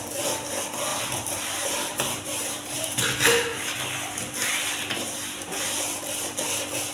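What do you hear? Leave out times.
A sponge pad scrubbing along an aluminium window frame.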